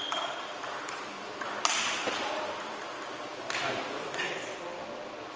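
Table tennis ball clicking off bats and table in a rally, a run of short sharp pings at an irregular pace, the sharpest a little past halfway, with more pings from nearby tables in the hall.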